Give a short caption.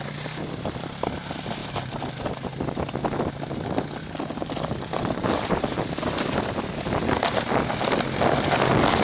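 Honda Rancher ATV's single-cylinder engine running as it tows a sled, under the scraping hiss of the sled sliding over snow and wind on the microphone.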